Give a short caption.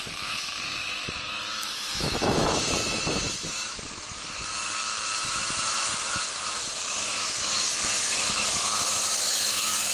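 Twin 49cc pocket-bike engines on a motorized drift trike running and revving up and down, heard from a following car.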